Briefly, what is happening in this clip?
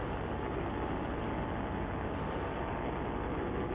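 Paramotor's two-stroke engine and propeller running steadily in cruising flight.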